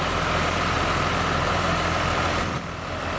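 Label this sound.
tractor engine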